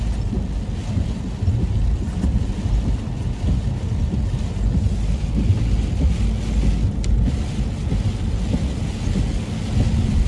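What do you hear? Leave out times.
Car interior noise while driving on a rain-soaked road: a steady low rumble of tyres on the wet road with rain hissing on the windshield, and a couple of brief sharp ticks.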